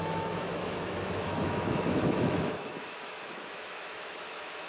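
Class 60 diesel locomotive's eight-cylinder Mirrlees engine working under load as it hauls a train of tank wagons slowly past. The engine throbs loudest about two seconds in, then falls away sharply just before three seconds in to a quieter, steady running rumble.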